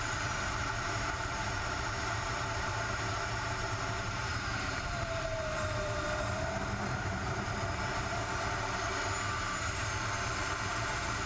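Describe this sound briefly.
Model jet turbine of a radio-controlled Aermacchi MB-339 whining under a steady rush of airflow as it is throttled back to land.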